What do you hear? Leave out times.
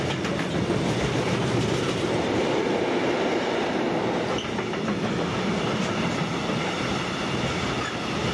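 Freight train wagons passing close by.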